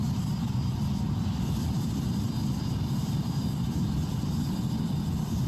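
Smelting furnace firing with a steady low roar while it melts a crucible charge of gold concentrates and flux.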